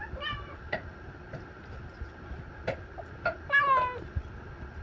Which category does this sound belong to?
Sound effects > Animals